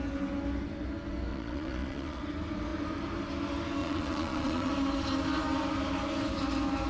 Silverstone Circuit, Towcester, UK - british motorcycle grand prix 2019 ... moto two ... fp3 ...
britsish motorcycle grand prix 2019 ... moto two ... free practice three ... maggotts ... lavalier mics clipped to bag ...
24 August, ~11:00